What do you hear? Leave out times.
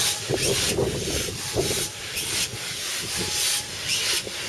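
Southern Railway rebuilt Bulleid West Country class steam locomotive No. 34028 moving slowly, with irregular short exhaust beats and hissing steam.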